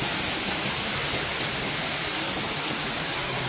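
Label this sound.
waterfall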